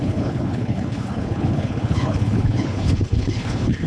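A steady low engine-like rumble, with a few short knocks near the end.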